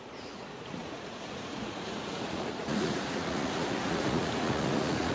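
Ocean surf washing over jetty rocks, a steady rush with some wind on the microphone, getting louder about two and a half seconds in.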